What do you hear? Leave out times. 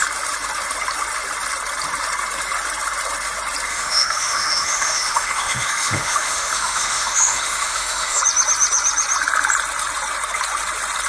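Outdoor nature ambience: birds chirping.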